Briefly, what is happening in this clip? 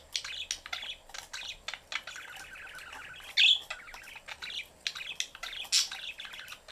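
Pet budgerigars chattering: a soft, continuous warble broken by frequent sharp, loud chirps at irregular intervals.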